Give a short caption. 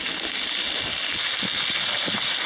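Mountain bike tyres rolling over a loose gravel trail: a steady crunching hiss full of small crackles.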